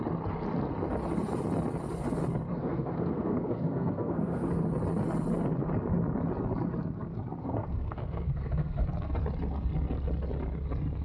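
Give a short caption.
Go-kart engine running at speed around the track, its note rising and falling, with wind noise on the microphone.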